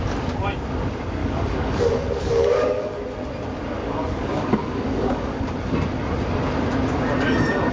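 Train running slowly along jointed track, heard from the front of the train: a steady low rumble with a few sharp clicks of the wheels over rail joints. A short pitched sound comes in about one and a half seconds in and lasts about a second.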